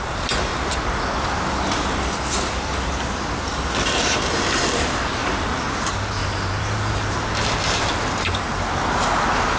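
Scattered clicks and light knocks of hand work as an external transmission cooler is slid into place against the radiator and its push-through mounting rods are fed through, over steady shop background noise. A low hum comes in for a couple of seconds past the middle.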